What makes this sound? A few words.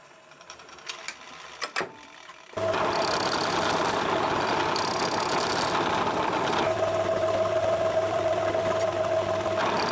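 metal lathe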